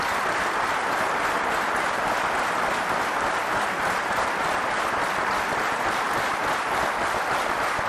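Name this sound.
applause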